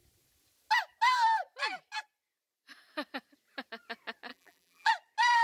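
A man imitating the call of the grey junglefowl with his voice. It has a loud drawn note about half a second in, then a run of short clipped notes, then a long, loud held note near the end.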